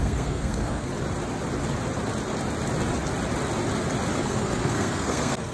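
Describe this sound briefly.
Steady heavy rain falling.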